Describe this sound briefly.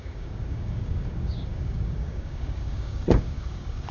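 Cadillac XT5 SUV doors being worked.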